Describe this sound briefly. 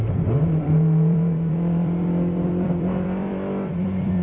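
BMW M3 rally car's engine heard from inside the cabin at speed, its note climbing through the revs, dropping sharply at the gear changes and pulling up again.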